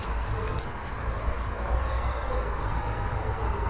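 Riverside ambience: birds calling over a steady low rumble, with high thin notes in the first half and a soft low cooing through the middle. A brief sharp click right at the start.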